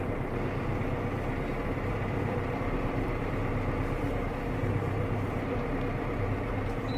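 Valtra tractor engine running steadily at working revs, heard from inside the cab, with the PTO driving the fertiliser spreader. Near the end, a short high beep sounds.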